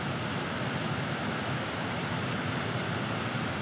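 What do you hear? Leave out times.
Steady rush of water pouring through a dam's open spillway gates and churning in the white-water tailrace below.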